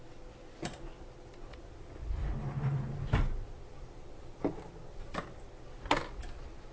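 Scattered light knocks and clicks of small kitchen items (a measuring spoon, a small bowl and a bottle) being handled and set down on a countertop, with a dull low rumble around two and a half seconds in.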